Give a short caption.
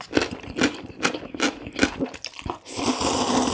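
A person chewing and crunching food close to the microphone while eating spicy instant noodles with kimbap and kimchi.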